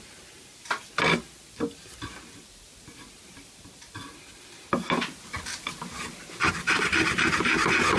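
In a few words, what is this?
fret saw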